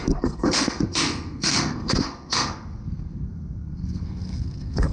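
Airsoft rifle firing a string of single shots, about two a second, each a short sharp snap with a hiss, which stops after a couple of seconds; two more sharp clicks come near the end.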